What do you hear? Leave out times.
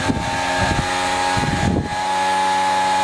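TY923 quadcopter drone's four electric motors and propellers running fast while the drone is held in the hand: a steady, level buzzing whine over a rush of air. Short gusts of propeller wash hit the microphone a few times.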